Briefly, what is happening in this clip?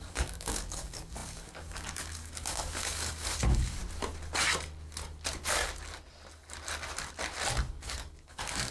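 Plastic wrap being torn off a sealed trading-card hobby box and crinkled as the box is opened, in irregular crackly bursts.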